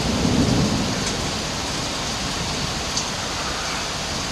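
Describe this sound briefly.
Steady heavy rain in a thunderstorm.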